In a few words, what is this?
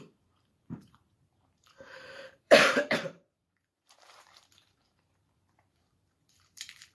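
cough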